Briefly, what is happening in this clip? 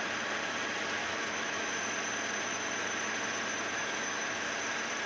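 Milling machine spindle running steadily while an end mill cuts a groove in a vise soft jaw.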